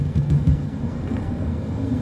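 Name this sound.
motor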